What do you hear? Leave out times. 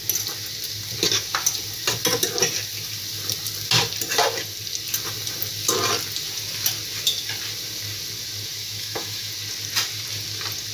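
Rosquillas (ring doughnuts) sizzling steadily as they deep-fry in hot oil in a frying pan.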